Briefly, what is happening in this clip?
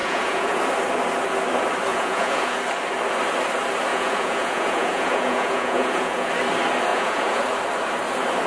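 Steady rush and splash of sea water along the hull of a moving catamaran, a continuous even noise.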